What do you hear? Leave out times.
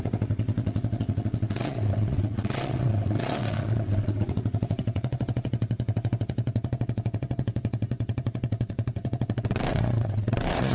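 Honda CBR250R motorcycle engine running loud with its stock silencer removed, idling steadily.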